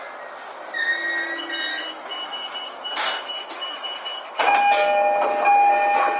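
E231-series electric train's brakes squealing in thin steady tones as it slows to a stop at a station, much louder from about four and a half seconds in, with scattered clicks.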